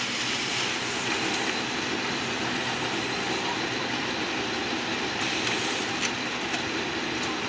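Silage baler-wrapper machine running steadily while its wrapper turns a round bale and winds it in stretch film, with a few light clicks in the last few seconds.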